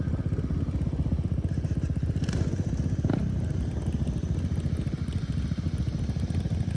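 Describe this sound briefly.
Motorcycle engine running close by as the bike rolls slowly at low revs, a steady rumble throughout.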